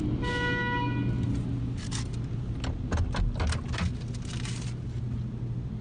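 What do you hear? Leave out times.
Automatic car-wash machinery (Mark VII ChoiceWash XT, formerly a PDQ LW4000) heard from inside the car: a steady low hum throughout.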